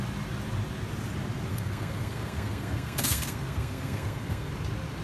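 Steady road traffic noise from a busy street, with a brief high hiss about three seconds in.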